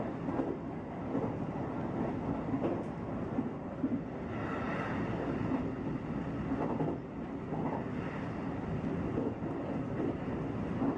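Electric train running at speed, heard from inside the car: a steady rumble of wheels on the rails with light clicks over the rail joints.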